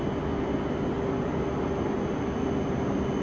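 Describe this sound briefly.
E5 series Shinkansen train coming into the station.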